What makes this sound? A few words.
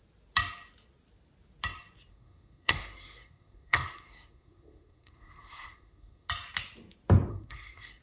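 slime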